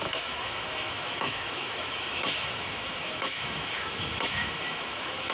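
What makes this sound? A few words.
clicks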